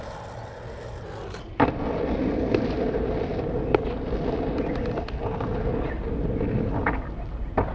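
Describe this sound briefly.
Skateboard wheels rolling on asphalt, with several sharp clacks of the board popping and landing, its tail and trucks hitting the ground.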